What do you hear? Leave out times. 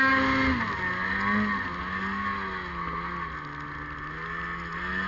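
Snowmobile engine being ridden through deep powder, revving up and down with the throttle.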